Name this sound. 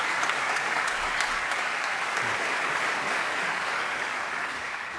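audience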